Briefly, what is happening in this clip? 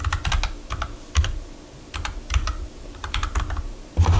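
Typing on a computer keyboard: a run of quick, uneven key clicks.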